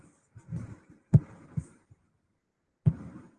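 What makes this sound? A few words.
computer mouse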